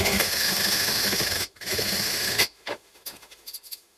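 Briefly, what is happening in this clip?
Fine-toothed hand saw blade cutting through a thin steel strip held in a vise.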